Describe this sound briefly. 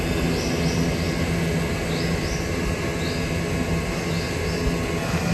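Steady mechanical hum holding several fixed pitches.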